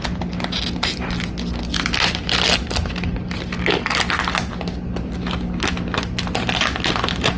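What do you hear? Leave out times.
Foil wrapper of a Pokémon trading-card booster pack being torn open and crinkled by hand.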